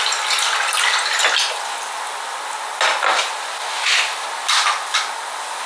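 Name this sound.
faucet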